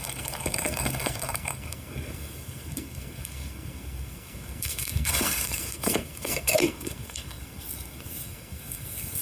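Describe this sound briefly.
Intermittent rustling and rattling from small squishy silicone pouches being handled and shaken, spilling glitter and sequins into glass dishes of clear slime. There are several separate short bursts.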